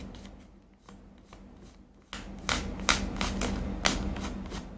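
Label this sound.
sponge rubbing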